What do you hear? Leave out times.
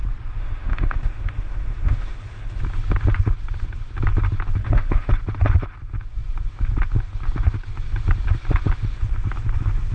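Wind buffeting a moving camera's microphone, a steady low rumble, with frequent sharp rattles and knocks from the camera jolting over a rough dirt road.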